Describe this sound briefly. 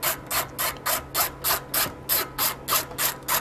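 A 1/4-inch ratchet with a 10 mm socket backing out an engine-cover bolt.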